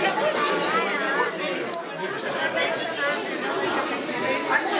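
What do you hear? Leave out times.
Close conversation among several people, voices overlapping, over a background of crowd chatter.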